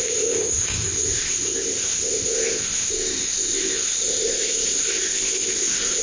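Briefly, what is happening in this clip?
Cicadas singing: a faint, steady high drone throughout.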